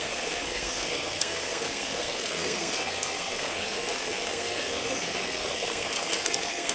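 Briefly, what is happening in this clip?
A forest stream running steadily, with a few small clicks over the water noise.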